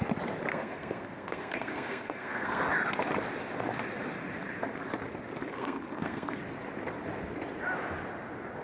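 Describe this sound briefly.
Ice hockey play: skate blades scraping and carving the ice.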